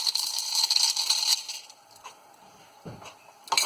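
Dry, crunchy TVP sausage crumbles poured from a cup through a funnel into a glass mason jar. A dense rattling patter lasts about a second and a half, then trails off.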